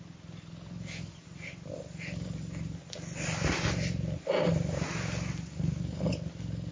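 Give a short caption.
Mother cat purring steadily as she nurses her kittens, a low, faint purr.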